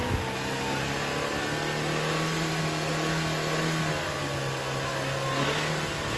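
Off-road 4x4 engine running at raised, fairly steady revs, with a slight rise and fall in pitch about five seconds in.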